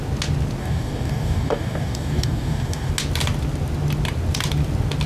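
Light, irregular clicks and taps over a low steady hum.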